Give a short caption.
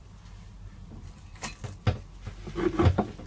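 Hand-handling sounds of herbs being stuffed into whole seasoned tilapia on a tray.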